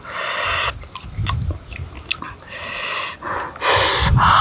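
A man eating spicy barbecued pork: chewing and smacking his lips, with a few sharp mouth clicks and several long, hissing breaths in and out through the mouth from the heat of the chilli sauce.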